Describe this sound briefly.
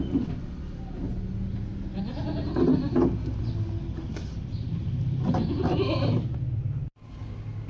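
Goats bleating.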